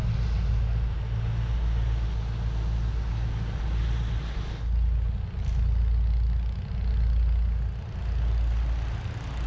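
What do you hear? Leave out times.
Deep, steady rumble of a small car ferry under way.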